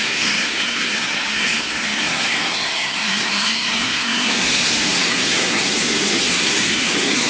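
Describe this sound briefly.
Motocross motorcycle engines racing, their pitch rising and falling over and over as the throttle is opened and closed.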